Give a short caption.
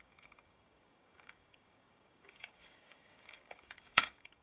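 Scattered small clicks and taps of hands handling a hot glue gun and beaded trim on a craft table.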